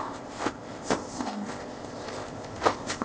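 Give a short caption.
Tennis ball being struck and bouncing during a doubles rally.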